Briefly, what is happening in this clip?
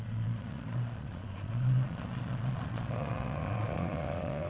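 2016 Toyota Tacoma's V6 engine running steadily under load as the truck crawls up a rock ledge, geared 99:1 with the TacoBox in low range.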